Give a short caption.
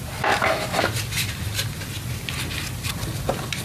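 Scattered light clicks, taps and rubbing as side shroud panels are handled and pressed into place on a motorcycle's radiator mounts.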